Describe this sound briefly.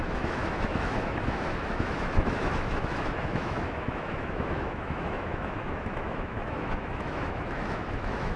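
Wind rushing steadily over the microphone of a rider's helmet camera while the horse gallops.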